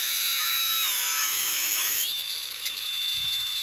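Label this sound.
angle grinder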